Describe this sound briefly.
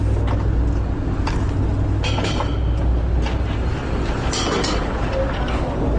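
Wind rumbling on the microphone and street noise while a mountain bike is ridden through city traffic, with a few scattered clicks and rattles from the bike.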